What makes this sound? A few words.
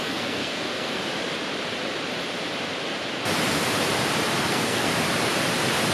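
running water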